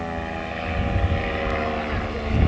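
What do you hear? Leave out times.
Rotax 277 single-cylinder two-stroke engine and propeller of an Earthstar Laughing Gull ultralight in flight overhead.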